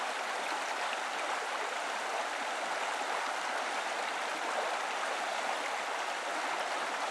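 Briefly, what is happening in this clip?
Steady, even wash of moving water at the shore, with no bird calls standing out.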